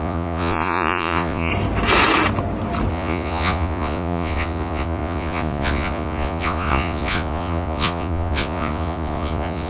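A mouthful of noodles slurped in twice in quick succession, the first rush about half a second in and the louder of the two. Then chewing, with many small wet mouth clicks.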